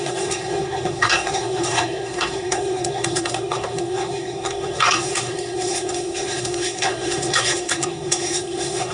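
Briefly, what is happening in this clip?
Light clicks and knocks of steel tubing being set and clamped in a chop saw's vise.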